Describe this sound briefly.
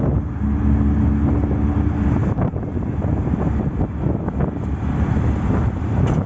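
Ride noise inside a moving auto-rickshaw with open sides: its small engine running steadily under road and traffic noise that swells and eases with speed.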